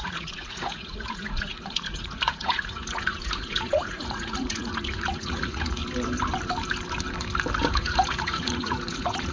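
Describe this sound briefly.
Small stream of water trickling and dripping, a busy patter of little splashes and bubbling drops, with a faint steady hum underneath.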